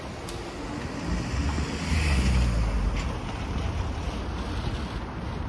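Town street noise with wind buffeting the microphone, and a car passing close by, loudest about one and a half to two and a half seconds in.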